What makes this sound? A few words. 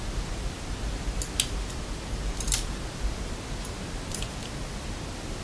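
computer mouse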